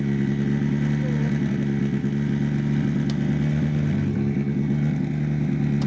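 Hyundai i20 R5 rally car's 1.6-litre turbocharged four-cylinder engine idling steadily, with two short clicks, one about three seconds in and one near the end.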